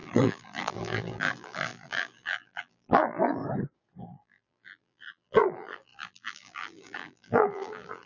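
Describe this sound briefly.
Dog barking.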